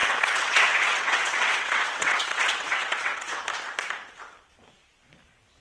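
Audience applauding a guest called to the stage, dying away about four and a half seconds in.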